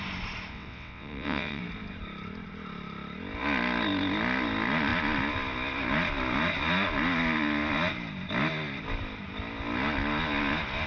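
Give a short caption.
Motocross bike engine heard on board, revving up and easing off again and again as the rider accelerates, shifts and rolls off along the track.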